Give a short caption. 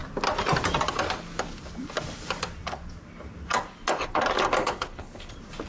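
Irregular clicking and rattling as a wiring harness in corrugated plastic loom and its connectors are handled and routed by hand, coming in several short clusters.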